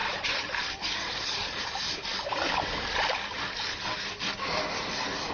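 River water splashing and sloshing around a baby elephant as it is washed.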